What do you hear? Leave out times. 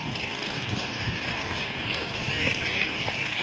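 Bicycle riding along a paved street: steady wind rushing on a handlebar-mounted microphone over tyre noise.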